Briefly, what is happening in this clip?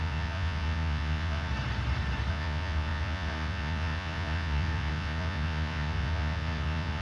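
Steady low mechanical hum and rumble from a six-axis hexapod motion-simulator platform running, with a few faint steady tones above it.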